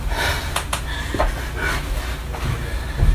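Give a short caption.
A woman breathing hard through sit-ups.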